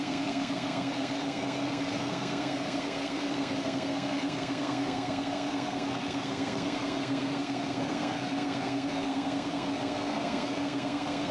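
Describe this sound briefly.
An engine idling steadily at one even pitch, without revving.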